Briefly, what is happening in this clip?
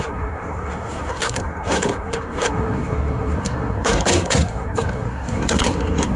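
Plastic dashboard trim being pressed and tapped into place by hand: a series of sharp clicks and knocks.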